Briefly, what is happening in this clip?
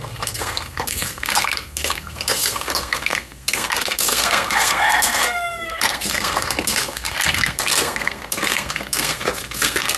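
Mussels in their shells clattering against a cooking pan as they are stirred: a dense run of sharp clicks and clinks.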